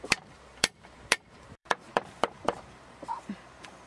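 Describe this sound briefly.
Steel cleaver chopping garlic cloves on a wooden chopping block.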